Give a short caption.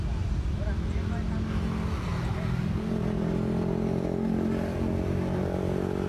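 Batik Air Airbus A320's jet engines at takeoff thrust on the takeoff roll.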